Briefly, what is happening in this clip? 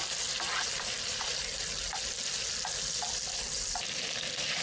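Vegetables and fish pieces sizzling in oil on a hot griddle plate.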